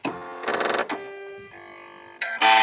Sound effects > Objects / House appliances
Computer Starting
The sound of a "smart" sewing machine starting, probably some sort of motor calibration thing. Sounds like a mid 1980s computer of some kind, or just a contraption-ish doohickey in general. Slight reverb and noise reduction added inside of audacity to make sound more roomy. Recorded on a Motorola (Lenovo) G Power 2024 5G
computer, disc, disk, drive, floppy, harddrive, hdd, industrial, machine, mechanical, motor, sewing, startup